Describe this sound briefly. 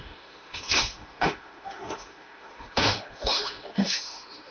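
Large cardboard TV carton being opened by hand: irregular scrapes, rustles and knocks as the lid and top flaps are worked loose and pulled apart.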